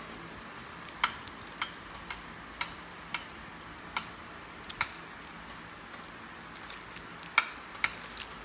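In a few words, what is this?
spoon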